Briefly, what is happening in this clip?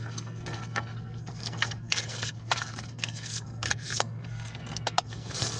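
Plastic DVD cases being handled: irregular clicks, snaps and scrapes as a disc is pressed off the centre hub and cases are opened, shut and shuffled. A steady low hum runs underneath.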